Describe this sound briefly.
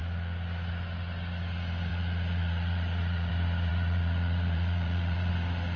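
Engine of a self-propelled crop sprayer running steadily, a constant low drone.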